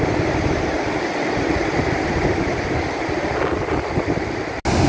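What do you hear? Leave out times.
Pacific Ocean surf rushing steadily, with wind buffeting the microphone in low gusts.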